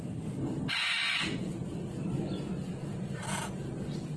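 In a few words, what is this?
macaw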